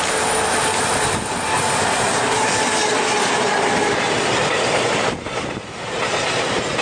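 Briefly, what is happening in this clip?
EH200 electric locomotive and a long freight train of tank wagons passing close by.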